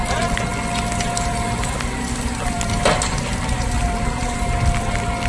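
A motor running steadily, with a constant high whine over a low rumble, and a sharp knock about three seconds in.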